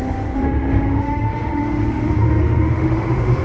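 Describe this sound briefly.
Tobu 9000 series electric train with AFE chopper control running, heard from inside a car.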